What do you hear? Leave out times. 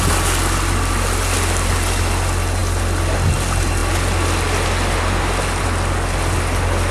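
Water rushing along the hulls of a sailing catamaran under way: a steady hiss over a constant low rumble.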